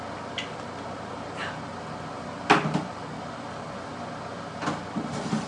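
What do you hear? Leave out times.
Small makeup containers and tools being handled.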